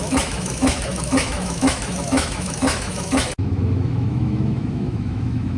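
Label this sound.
stationary engine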